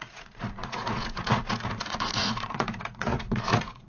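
Clear plastic blister tray crinkling and crackling as it is handled, with sharp clicks and snaps as the tray is pressed and fitted closed.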